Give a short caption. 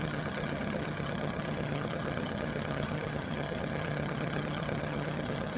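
2020 Massey Ferguson compact tractor's diesel engine running under way.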